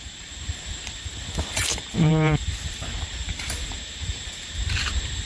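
A sharp click, then a single short vocal sound held on one steady pitch, like a brief hummed "mmm", about two seconds in, over a low outdoor rumble.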